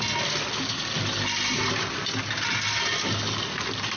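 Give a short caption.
Vertical form-fill-seal bagging machine running through its packaging cycle.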